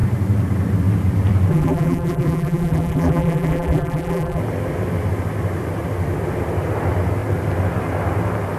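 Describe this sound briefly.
Atlas-Centaur rocket at liftoff.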